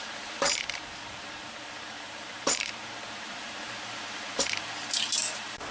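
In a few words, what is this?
spray can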